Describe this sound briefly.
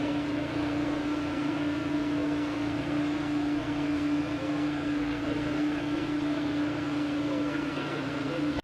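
Steady engine-like hum, such as an idling fire engine.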